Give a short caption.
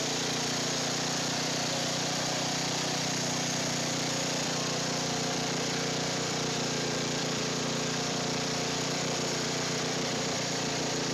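Craftsman riding lawn mower's engine running steadily and loudly as the mower drives through shallow swamp water.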